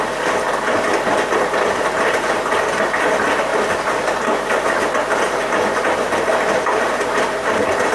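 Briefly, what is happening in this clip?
Bosch Logixx washing machine's drum turning with a wet load of cotton inside, the clothes and water tumbling with a dense, steady patter of slaps and splashes.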